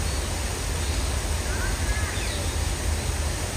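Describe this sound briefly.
Steady outdoor ambience on a rainy day: an even hiss over a low rumble, with a few faint short chirps.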